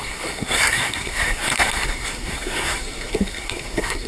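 Muffled underwater sound through a GoPro housing as a freediver ascends exhaling: bubbling and water rushing in bursts, with a couple of sharp clicks near the end.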